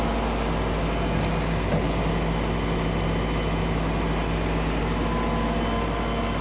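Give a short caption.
Mercedes-Benz Actros 3236 K concrete mixer truck's V6 diesel engine idling steadily, with a steady drone of several held tones.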